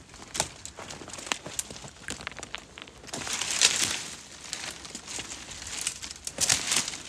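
Dry fallen leaves and twigs rustling and crackling as someone pushes through brush, with sharp twig snaps throughout and a louder rush of rustling about three to four seconds in.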